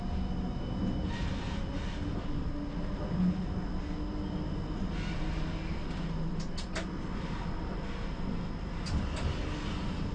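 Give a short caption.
Siemens Combino tram running with a steady low rumble, its traction motor whine gliding down in pitch as it slows for a stop.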